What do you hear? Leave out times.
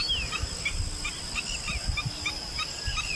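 Many birds chirping and calling in quick short notes, with wind rumbling on the microphone in gusts.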